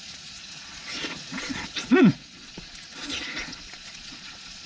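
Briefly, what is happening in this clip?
A steak frying in oil on an electric grill pan, with a faint steady sizzle.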